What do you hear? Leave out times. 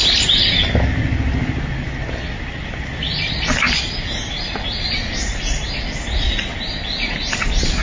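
Small birds chirping in repeated clusters of short, high calls.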